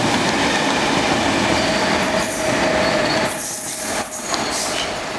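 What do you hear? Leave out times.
KCR Ktt through train of double-deck coaches passing at speed on the platform track: a continuous loud rumble of wheels on rail.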